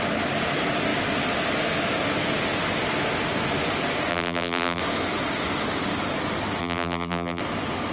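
WAP-4 electric locomotive pulling away from a platform: a loud, steady running noise of the locomotive and its wheels on the rails. A sudden burst of hiss comes in near the end.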